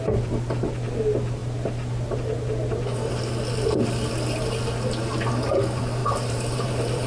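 Tap water running in a steady stream from about a third of the way in, wetting a facial spin brush, with a few light knocks of handling and a steady low hum beneath.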